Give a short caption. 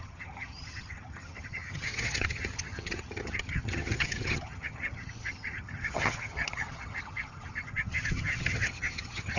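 Mallards quacking.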